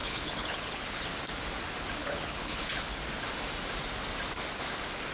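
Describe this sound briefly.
Steady rain falling: an even hiss with scattered sharp drop ticks now and then.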